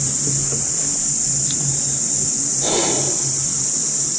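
Steady high-pitched chorus of insects such as crickets or cicadas, with a faint low hum under it and a brief soft rustle about two and a half seconds in.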